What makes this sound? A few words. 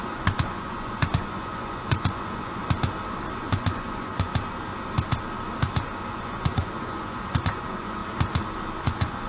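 computer mouse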